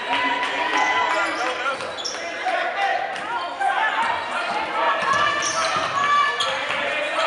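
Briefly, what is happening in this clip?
Basketball dribbled on a hardwood gym floor, with the voices of players and spectators talking and calling out throughout, echoing in the large gym.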